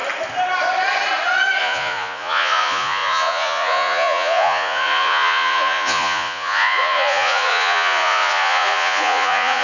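Volleyball rally in a gym: several sharp smacks of the ball being hit and striking the floor, the loudest about six seconds in, over continual shouting from players and spectators.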